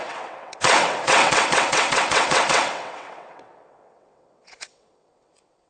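9mm semi-automatic pistol fired rapidly, about ten shots in two seconds starting about a second in, with an echo that fades away. The heat-damaged gun, its polymer grip melted, still fires. A couple of faint clicks follow near the end.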